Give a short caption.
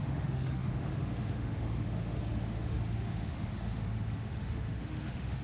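Steady low engine rumble, like a motor vehicle running nearby.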